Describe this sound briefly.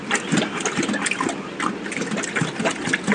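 Asiatic lion lapping water from a stone trough.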